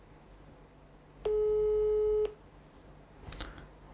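Smartphone on speakerphone playing a single ringback tone, one steady beep about a second long, while it rings a GSM relay controller board.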